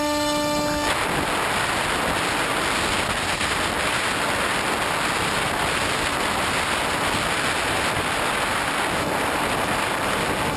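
Electric motor and propeller of a Hobbyking Bixler model plane, heard from an onboard camera: the motor finishes spooling up with a rising whine, holds a steady whine for about a second and a half, then the sound turns into a steady rush of propeller and wind noise as the plane takes off and climbs.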